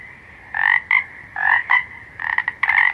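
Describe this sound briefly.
Frogs croaking: repeated trains of short, rapid pulsed calls at a fairly high pitch, going on without a break.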